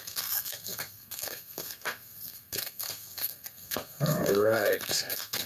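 Foil Pokémon booster-pack wrappers crinkling as sealed packs are handled and laid down one after another, a quick run of short crackles. A voice is heard briefly near the end.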